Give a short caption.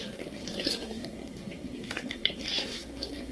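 Black tissue paper and gloved fingers being worked around a glue-coated foil-and-wire body. Scattered soft crinkles and sticky little clicks come at irregular moments over a faint steady hum.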